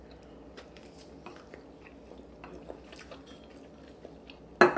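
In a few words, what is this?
cutlery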